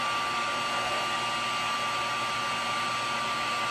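VT1100 electric heat gun running steadily, blowing hot air onto adhesive-lined heat shrink tubing to melt its glue: an even rush of air with a steady high whine.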